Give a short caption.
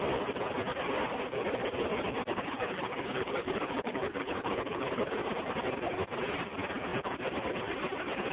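Harrier jump jet hovering, its Rolls-Royce Pegasus vectored-thrust turbofan giving a loud, steady jet noise that holds without letting up.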